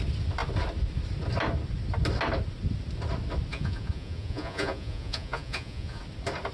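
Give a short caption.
Ratchet wrench tightening the snow cab's rear support bolts on a garden tractor: scattered sharp metallic clicks, a few at a time, over a low rumble.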